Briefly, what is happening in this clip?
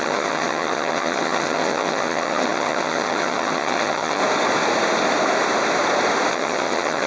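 Steady rushing noise of wind and sea water around a boat on open water, with a faint steady hum underneath.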